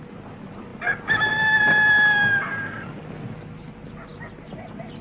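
A rooster crowing once, a little over half a second in, in one long drawn-out call.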